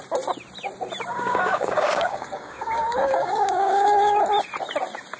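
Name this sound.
chicken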